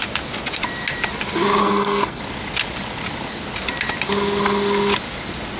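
Camera lens motor running in two short steady buzzes, one about half a second long and one about a second long, as the picture refocuses. A scatter of faint clicks from handling comes before them.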